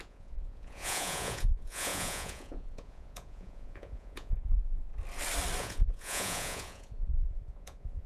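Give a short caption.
Double-bed knitting machine carriage pushed across the needle beds, knitting two rows at a time: three pairs of short rushing passes, with small mechanical clicks between them as the tension dial is turned up one step after each pair.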